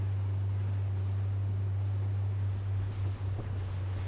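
Outboard motor on a small inflatable dinghy running steadily, throttled back to go slow, with a loud steady low hum. Water splashes along the hull and wind rushes across the microphone.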